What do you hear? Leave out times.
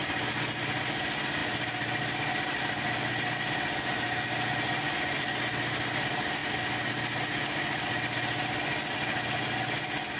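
Air compressor running steadily, a hum with a hiss, supplying continuous air at about 150 psi into the cylinder so that the valves are held shut while their springs are compressed.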